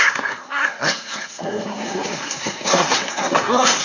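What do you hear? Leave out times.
A dog growling in a scuffle with a cat, rough and uneven.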